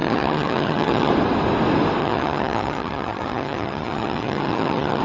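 Gulf surf breaking and washing up the beach: a steady rushing that swells, eases off near the middle and builds again, with some wind rumbling on the microphone.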